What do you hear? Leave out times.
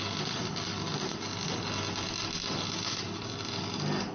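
MIG welder crackling as it lays weld on car body steel, in runs.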